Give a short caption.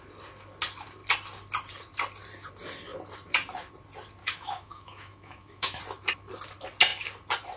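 Close-up eating sounds of fufu and soup eaten by hand: wet chewing, lip smacks and finger sucking in many short clicks.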